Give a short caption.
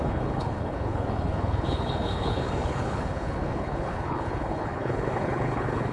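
Motorbike ride through city traffic, picked up on an action camera's microphone: steady engine, wind and road noise throughout.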